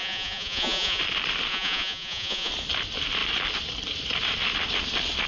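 Wooden sledge runners sliding fast over packed snow: a steady hiss with many short crunching, crackling clicks.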